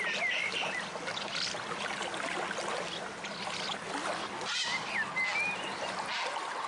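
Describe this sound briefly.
A dense chorus of many ducks and geese calling at once, short repeated calls overlapping throughout, with a few louder single calls standing out.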